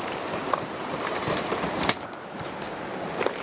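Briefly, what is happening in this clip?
Steady rushing of wind on the microphone, with rustles and a few sharp knocks of fishing gear being moved around on the boat's deck.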